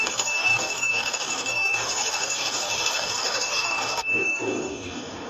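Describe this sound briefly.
A steady high-pitched ringing tone, alarm-like.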